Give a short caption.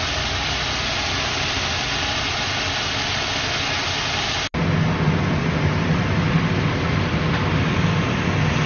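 Sliced bitter melon sizzling in a stainless steel frying pan as it is stirred with chopsticks.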